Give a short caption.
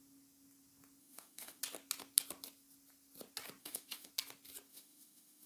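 A deck of playing cards being shuffled and handled.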